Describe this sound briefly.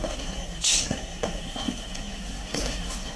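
A shrink-wrapped metal trading-card tin being handled and picked at by hand.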